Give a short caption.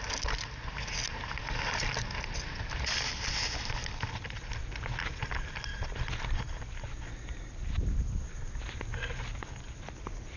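A homemade Lego camera rig scraping and rustling against sand and roots, with scattered clicks and knocks as it is pushed along.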